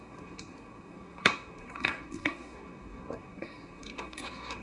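A person drinking from a plastic drink bottle and swishing it around the mouth to clear the teeth. There are faint gulping and mouth noises and small clicks from handling the bottle, the loudest about one and a half seconds in.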